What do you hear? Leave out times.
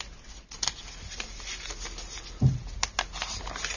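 Paper rustling and crinkling as the thick pages of a handmade junk journal are turned and paper cards and a postcard are slid out of its pockets, with a few soft thumps of hands on the book.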